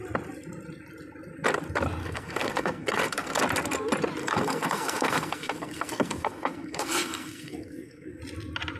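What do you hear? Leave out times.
Irregular clicks, taps and small knocks of hands working on a radio-controlled boat's hull and propeller drive while a different propeller is fitted.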